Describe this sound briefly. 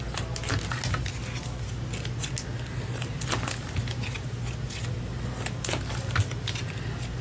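Irregular light clicks and taps of trading cards, card holders and packaging being handled.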